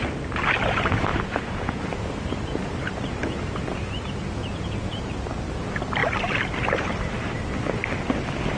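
Water splashing and sloshing in short bursts as a hooked fish is scooped into a landing net beside a float tube: once about half a second in, again around five and a half seconds in, and near the end.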